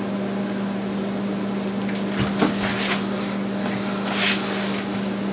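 Steady hum of a running kitchen appliance, one constant low tone, with a few faint taps and rustles of hands working dough at the counter about halfway through.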